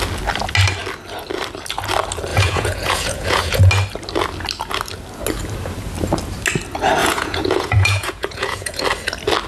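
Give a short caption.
Close-up chewing and crunching of spicy green papaya salad (som tam) with noodles.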